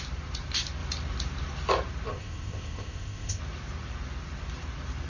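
Sticky slime being kneaded by hand: a few small clicks and one louder tap about one and a half seconds in, over a low steady hum.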